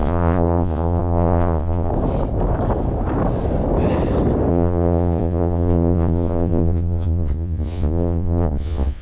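Wind buffeting a handheld camera's microphone on an exposed mountain ridge: a steady, loud low rumble.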